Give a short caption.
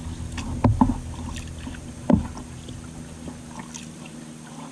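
Kayak paddling: the paddle blades splash and drip water with each stroke, with a few sharp knocks on the wooden kayak over a steady low rush of water along the hull.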